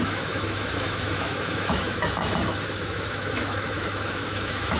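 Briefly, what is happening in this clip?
Wooden spoon stirring sautéing chopped spinach in a non-stick pot, with several light clicks of the spoon against the pot scattered through the stirring, over a steady low hum.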